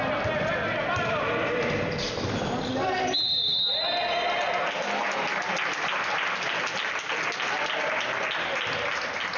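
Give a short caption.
Basketball game in an echoing sports hall.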